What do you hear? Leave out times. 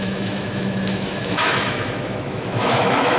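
Electric arc welding on a steel frame.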